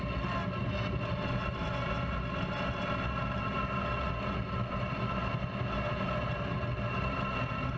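Lawn tractor's small gasoline engine running steadily at a constant pitch while the tractor drives along.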